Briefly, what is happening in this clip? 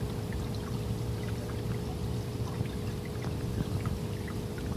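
Water steadily trickling and splashing into a garden pond, with a faint steady hum underneath.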